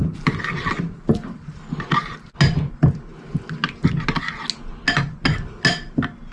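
Metal spoon stirring a liquid marinade with chopped herbs in a ceramic bowl, with irregular clinks and scrapes against the bowl.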